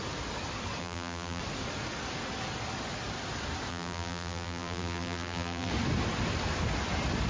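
Steady rush of splashing, falling water in an indoor water park, growing louder about five seconds in.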